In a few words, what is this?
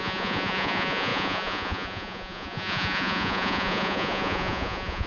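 sea waves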